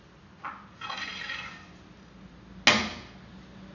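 A walking cane picked up from a wooden stage floor: a small click, a short scraping rustle, then one sharp knock of the cane on the floorboards near the end.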